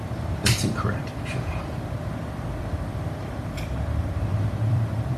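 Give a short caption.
A few short clicks and knocks from small tools and wires being handled on a workbench.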